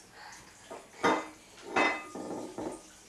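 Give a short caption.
Clinks and clatter of dishes and cutlery.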